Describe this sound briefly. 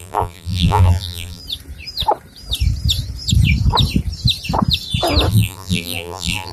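Domestic chickens feeding: a hen clucking while her chicks keep up a stream of short, high peeps.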